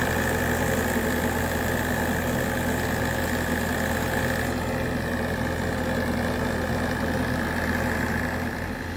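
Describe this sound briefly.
Kubota B2441 compact tractor's three-cylinder diesel engine running steadily, driving the fan of a 200-litre air-blast blower sprayer as it sprays.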